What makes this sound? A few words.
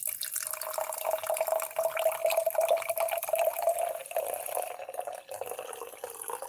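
drink pouring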